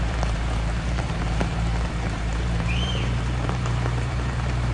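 Rain falling, a steady patter of drops close by, as on the umbrella overhead, over a steady low hum. A short high chirp sounds about three seconds in.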